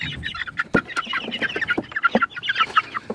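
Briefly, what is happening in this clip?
A flock of young Easter Egger chickens peeping and clucking all the time, many short high calls overlapping.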